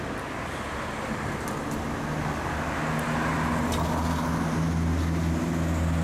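Road traffic: cars passing close by on a city street, with a low engine hum that grows louder from about two and a half seconds in.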